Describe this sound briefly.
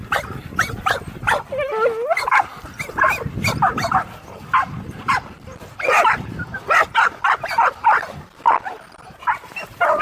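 Several dogs barking and yelping at once in quick, short barks, excited for a thrown ball.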